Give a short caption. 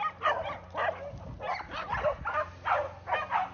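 A pack of dogs barking and yipping, many short barks overlapping without a break.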